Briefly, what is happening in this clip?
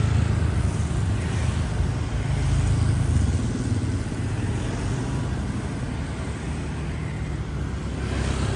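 Steady city street traffic: motor scooters and cars drive past one after another, their engines and tyres swelling and fading with each pass.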